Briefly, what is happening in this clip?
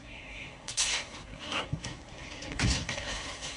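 Handling noises from assembling metal wire lattice panels with zip ties. Light clicks and crinkling or rustling.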